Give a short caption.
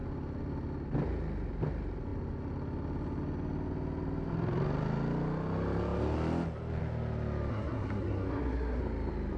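Yamaha MT-07's 689 cc parallel-twin engine and exhaust on the move, its revs rising through each acceleration and falling away again, over and over. Short sharp knocks come between the rev changes.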